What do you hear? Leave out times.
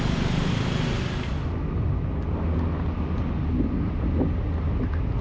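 Car driving in rain.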